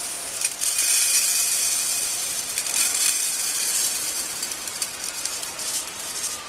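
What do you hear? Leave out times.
Tiny micro beads shaken out of a small cup onto a wet nail-polished fingernail and falling into a bowl below: a steady, hiss-like rattle that swells and eases several times.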